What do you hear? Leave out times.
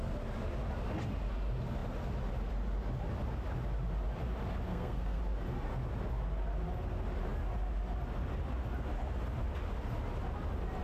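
Big Splash water-ride boat gliding along its water channel into the station: a steady, loud low rumble of moving water and ride machinery, with fairground noise behind it.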